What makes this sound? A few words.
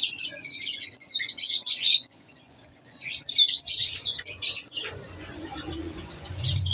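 parakeet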